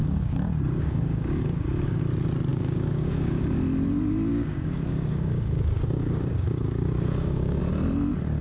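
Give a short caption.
Dirt bike engine running steadily as it is ridden, with the revs rising several times as the throttle opens.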